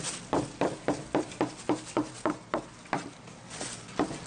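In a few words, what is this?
knife chopping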